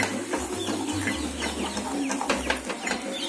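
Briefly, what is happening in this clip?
A utensil scraping and stirring thick masala paste in a kadai, with scattered clicks.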